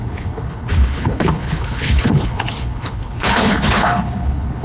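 Cardboard box and black sheet-metal charcoal grill parts being handled and shifted: a few short scrapes and knocks, the loudest about three and a half seconds in, followed by a brief ring. A low steady rumble runs underneath.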